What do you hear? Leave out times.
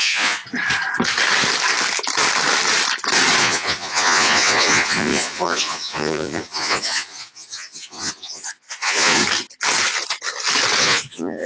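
Plastic LEGO pieces and parts bags rustling and clicking as they are handled and sorted on a desk. The sound comes in crackly bursts with short pauses.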